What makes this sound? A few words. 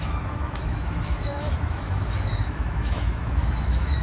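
wind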